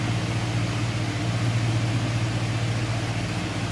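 Steady low machine hum with an even hiss, unchanging throughout, like a running motor or fan.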